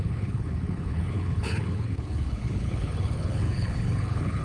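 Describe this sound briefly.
Motorcycle running on the road with a steady engine and road rumble.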